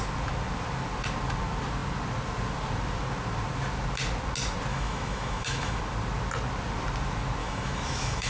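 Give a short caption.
Small 28BYJ-48 geared stepper motor running faintly through a reference run.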